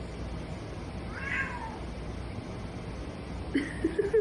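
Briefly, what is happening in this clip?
Hairless cats meowing during a standoff.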